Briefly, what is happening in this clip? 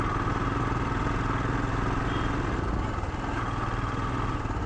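Motorcycle engine running steadily under way, heard from the rider's own bike.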